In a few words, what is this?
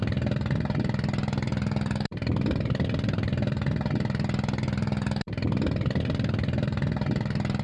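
engine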